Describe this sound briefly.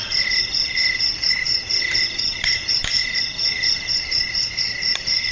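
A steady, pulsing chorus of night insects, crickets by their trill.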